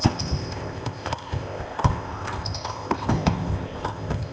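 Rally of one-wall handball (wallball): a series of sharp smacks, roughly one a second, as the small rubber ball is struck by hand, hits the front wall and bounces on the wooden court, in a large sports hall.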